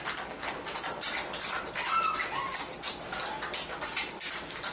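Five-week-old silver puppies lapping goat's milk from a shared bowl: a rapid, irregular wet clicking and slurping. A brief high puppy whine about two seconds in.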